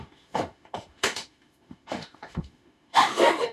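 Stifled giggling from girls: a string of short, breathy bursts in quick, irregular succession, with a longer burst about two and a half seconds in.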